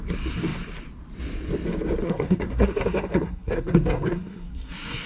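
Small stiff-bristled brush scrubbing a metal Brembo brake caliper hardware clip: a quick, irregular run of light scratching strokes, easing off near the end.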